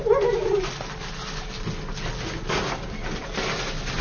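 Lay's chip packets crinkling and rustling as they are handled and torn open, in irregular crackles. A brief wavering call sounds in the first second.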